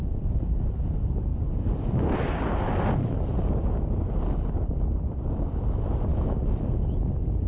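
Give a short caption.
Wind buffeting an action camera's microphone in flight on a tandem paraglider.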